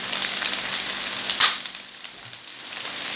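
Pesto pasta sizzling and crackling in a frying pan, with one sharp click a little under one and a half seconds in, after which the sizzle is quieter for about a second before picking up again.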